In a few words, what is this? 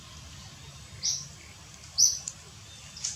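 bird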